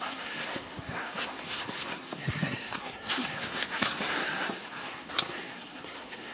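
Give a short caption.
A dog's paws crunching and scrabbling in snow as it bounds and digs, in scattered faint crunches.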